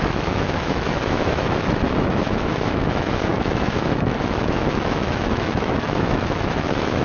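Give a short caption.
Wind rushing across the microphone through the open window of a moving car: a loud, steady rushing noise.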